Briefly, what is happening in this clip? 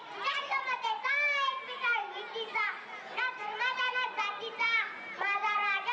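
A young girl giving a speech in Marathi into a microphone, her high voice running on with only brief pauses.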